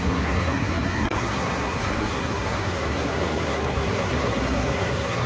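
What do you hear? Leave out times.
Steady, loud drone of a ship's engine room with diesel machinery running, a thin steady whine over it.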